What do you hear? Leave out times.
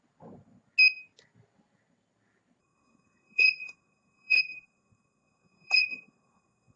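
Six short beeps at one pitch from the 5V buzzer of an Arduino alarm clock, one for each key pressed on its 4x4 membrane keypad while the alarm minute is entered.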